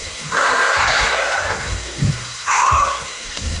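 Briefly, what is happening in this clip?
A person breathing heavily: three loud breaths.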